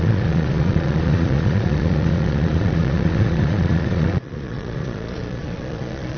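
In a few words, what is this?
excavator engine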